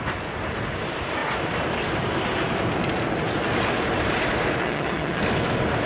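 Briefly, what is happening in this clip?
Passenger train rolling past, its coaches' wheels running on the rails, with an EMD GP7 diesel-electric locomotive's engine running as it comes by at the rear of the train.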